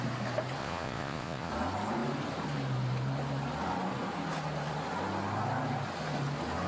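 Rock crawler buggy's engine revving up and down over and over as it climbs over boulders, with running and splashing creek water beneath.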